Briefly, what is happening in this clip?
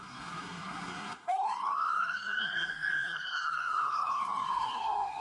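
Truck engine running.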